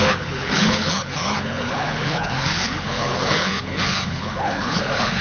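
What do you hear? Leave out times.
Several motocross dirt bike engines revving on the track, overlapping, their pitch rising and falling without a break as riders throttle on and off over the jumps.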